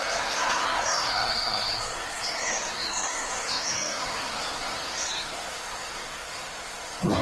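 Birds chirping in quick series of short high notes over a soft outdoor hiss that slowly fades; an acoustic guitar strum starts near the end.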